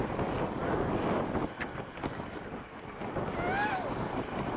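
Wind rushing over the microphone of a bike-mounted camera while riding a bicycle fast, with road and tyre noise underneath. A couple of sharp clicks come around two seconds in, and a short high voice-like sound rises and falls near the end.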